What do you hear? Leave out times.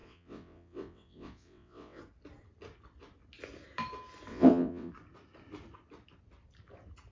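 Two people eating at a table: quiet chewing and small clicks of chopsticks and metal spoons against ceramic bowls.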